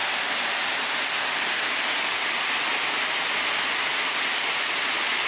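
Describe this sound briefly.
Waterfall pouring into a rocky plunge pool.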